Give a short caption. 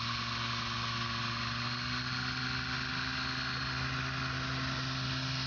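Avid Flyer STOL ultralight's Rotax 532 two-stroke twin engine and propeller running at taxi power, a steady buzzing drone.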